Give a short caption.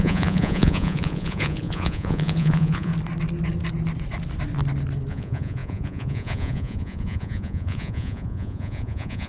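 A corgi panting steadily, heard very close from a camera mounted on its own collar, with small clicks throughout.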